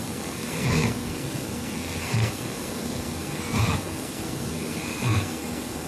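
Bloodhound puppy snoring in her sleep: four short snores, one about every one and a half seconds.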